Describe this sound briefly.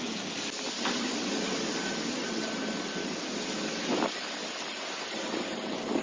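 Large public fountain jets splashing into a stone basin: a steady rush of falling water, with city traffic rumbling underneath.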